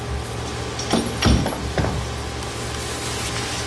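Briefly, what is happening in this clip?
Steady low hum of an injection moulding machine.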